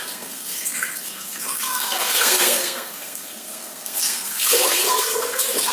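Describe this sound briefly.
Wet mop being dunked and worked in a plastic mop bucket.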